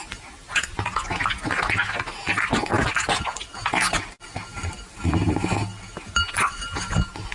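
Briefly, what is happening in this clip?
A dog chewing and smacking on pieces of food, with many short clicks and the clink of a ceramic plate.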